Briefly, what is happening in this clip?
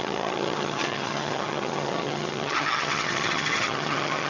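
Small motorcycle engine running as motorbikes ride through a busy street market, over the chatter of the crowd.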